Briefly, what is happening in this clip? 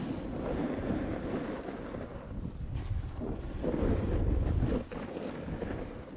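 Wind rushing over an action-camera microphone during a snowboard descent, with the board's edge scraping over packed snow in swelling surges as it turns.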